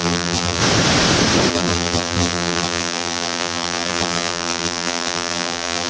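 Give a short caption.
Fast-flowing glacial river rushing over boulders: a loud, steady rush of water with no change.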